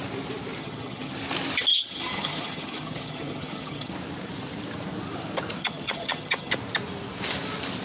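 A short high chirp rising in pitch about one and a half seconds in, then a quick run of about seven sharp clicks, roughly five a second, over a faint steady forest background.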